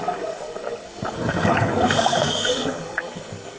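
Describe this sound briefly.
Scuba diver breathing through a regulator underwater.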